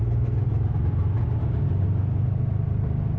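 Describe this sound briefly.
Small utility vehicle's engine running, heard from inside its cab as it drives through snow.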